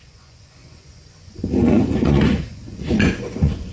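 Plastic rubbing and knocking as a black plastic pipe with a zip-tie round it is slid into a PVC pipe holder on a wall, with a sharp knock and a softer clatter near the end.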